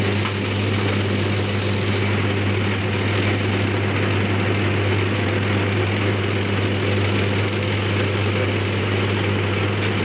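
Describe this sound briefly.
Diesel injection pump test bench running steadily, its drive spinning an inline diesel injection pump that pumps test oil through the delivery lines into the measuring glasses: an even, unchanging hum.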